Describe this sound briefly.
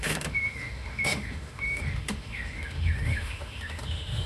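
Nylon zip ties ratcheting as they are pulled tight: scattered sharp clicks at irregular intervals. Birds chirp throughout, over a steady low rumble.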